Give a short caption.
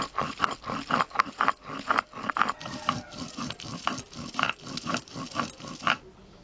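Stone roller (nora) grinding cumin and coriander seeds on a grooved stone slab (shil).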